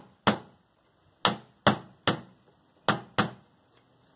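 Claw hammer driving nails into a wooden plank of a column form box: about nine sharp strikes in quick groups of three, three, two, then one, with short pauses between the groups.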